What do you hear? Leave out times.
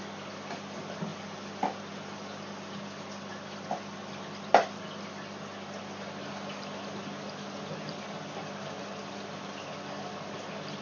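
Fish-room ambience: a steady hum from aquarium air pumps under the faint bubbling and trickling of water from the tanks' sponge filters and air stones, with a few scattered clicks and drips.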